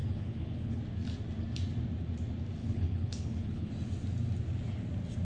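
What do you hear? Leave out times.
Steady low room hum in a hospital room, with a few faint clicks and rustles as a nurse handles the tape and dressing of an IV on a child's arm.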